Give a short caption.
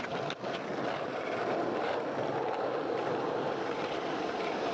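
Skateboard wheels rolling over rough, worn asphalt and concrete, with sharp clacks of the board popping and landing.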